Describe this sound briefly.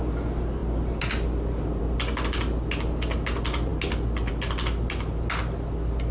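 Computer keyboard keystrokes typing in short runs of quick clicks with brief pauses between them, over a steady low background hum.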